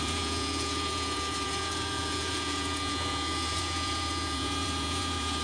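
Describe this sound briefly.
Grain pulverizer mill running at a steady speed: a constant motor hum with several held tones and a high whine above it.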